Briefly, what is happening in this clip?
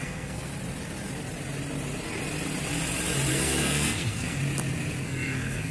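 Steady low rumble of motor traffic or an engine in the background, with many short, faint high chirps over it.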